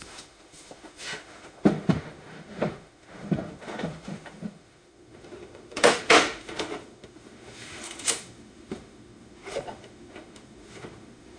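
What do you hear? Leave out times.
Irregular plastic clicks, taps and knocks from hands working a screwdriver on a mini-split indoor unit's plastic casing and terminal cover.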